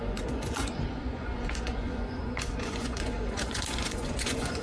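Light clicks and taps of small camera parts, a shutter assembly and its metal frame, being handled and set down on a workbench mat: a sharper click about half a second in and a cluster of light clicks near the end, over a steady low hum.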